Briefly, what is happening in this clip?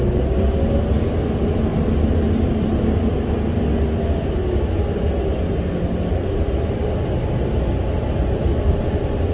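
Inside the cabin of a New Flyer C40LFR natural-gas (CNG) transit bus under way: a steady engine and drivetrain drone with road rumble, its pitch rising and falling several times as the bus speeds up and slows.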